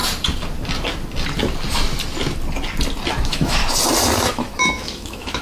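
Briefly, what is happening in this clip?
Mukbang eating sounds of Chapagetti instant black-bean noodles: several loud slurps of noodles, with chopsticks and spoons clinking against glass bowls and a metal pan.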